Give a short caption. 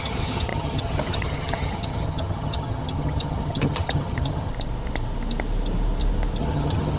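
Honda car's turn-signal indicator ticking at an even rapid pace inside the cabin, over the low hum of the car's engine.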